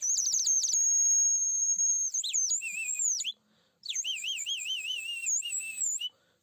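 Bird-shaped water whistle filled with water, blown in chirping, warbling runs like a sparrow chirping. Quick falling chirps give way to a long high steady whistle, then, after a short break, a fast wavering trill.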